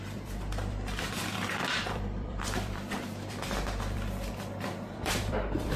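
Pages of a paper user manual being leafed through and rustling, with one sharp paper snap about one and a half seconds in. A short knock follows near the end as the cardboard box is handled.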